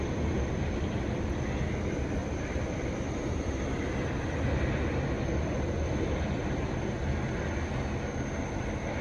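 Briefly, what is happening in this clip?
City sanitation plow truck passing on a snow-covered street.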